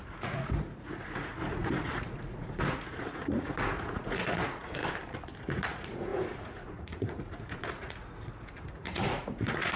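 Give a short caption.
Plastic stretch wrap crinkling and tearing as it is pulled off a large cardboard box, in irregular sharp crackles and rustles, with some knocks of the box being tipped and handled.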